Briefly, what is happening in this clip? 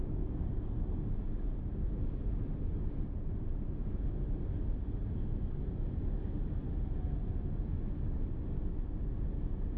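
Steady, unbroken road and wind noise of a 2016 Mercedes-Benz E 220d estate being driven, a low rushing that stays level throughout.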